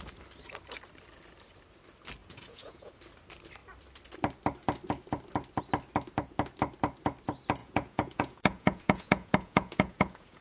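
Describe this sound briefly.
Knife chopping on a wooden chopping board.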